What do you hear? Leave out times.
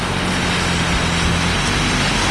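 Outboard motor in a drift boat's engine well running steadily while the boat is under way: an even engine hum over a steady wash of wind and water noise.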